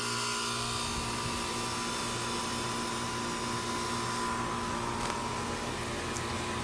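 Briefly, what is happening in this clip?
Central air conditioner's outdoor condenser unit switching on.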